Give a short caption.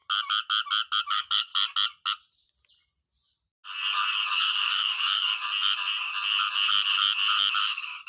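Khiat i-mo frogs (a small Thai frog) calling in long bouts of rapid, evenly pulsed croaks, broken by short pauses.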